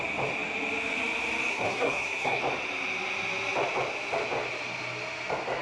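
JR East E235 series electric train running through a station platform: groups of wheel clacks over the rail joints as the bogies pass, over a steady high-pitched whine.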